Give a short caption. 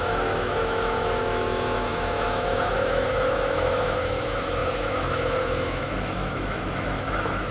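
Homemade drum sander driven by a 400 W bench grinder runs with a steady whine while its sandpaper drum grinds a rough wooden board.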